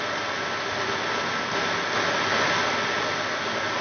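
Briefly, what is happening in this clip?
Steady background hiss from the recording microphone and room, with a faint steady high whine and scattered faint ticks.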